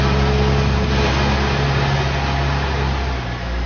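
A large engine idling with a steady low hum, easing off slightly near the end.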